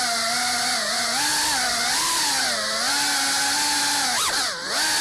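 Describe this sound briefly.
Small FPV drone's motors and propellers whining up close from its onboard camera, the pitch rising and falling with the throttle.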